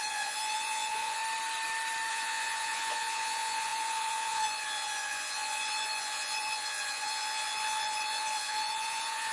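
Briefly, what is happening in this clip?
Router mounted in a router table running at a steady whine while a round-over bit rounds the edges of a small wooden dish.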